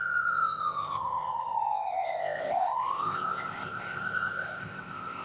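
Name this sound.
siren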